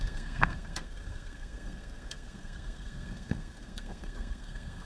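Small aluminium boat with an outboard motor moving slowly: a steady low rumble, with a few sharp knocks on the aluminium hull, the loudest about half a second and a second in.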